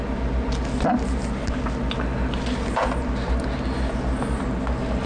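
Paper and card being handled, a booklet's pages and loose printed sheets shifted about with a few light taps and rustles, over a steady background hum. Two brief higher-pitched sounds stand out, one about half a second in and one about two and a half seconds in.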